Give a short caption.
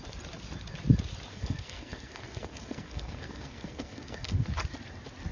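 Footsteps on a paved path: a few irregular low thuds.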